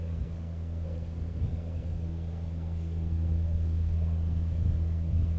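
A steady low hum with a few faint thumps.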